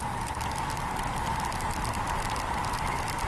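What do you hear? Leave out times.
Airflow of paraglider flight rushing over the harness-mounted camera's microphone.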